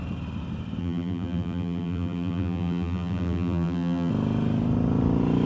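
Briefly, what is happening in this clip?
Harley-Davidson Sportster 883's air-cooled V-twin running at low speed.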